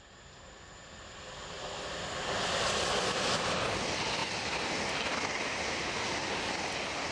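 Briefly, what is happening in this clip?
Locomotive-hauled container freight train passing through a station, a loud steady rumble with wheels clattering over the rail joints.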